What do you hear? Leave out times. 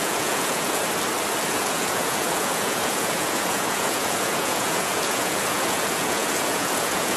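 Rain falling steadily, an even hiss with no single drops or thunder standing out.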